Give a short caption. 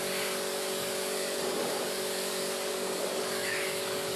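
Pressure washer running steadily: a constant motor hum under the hiss of the water spray.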